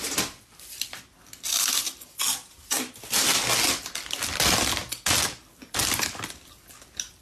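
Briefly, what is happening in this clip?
Crackling, crinkling handling and eating noises of a meal of rice and snakehead fish eaten by hand close to the microphone.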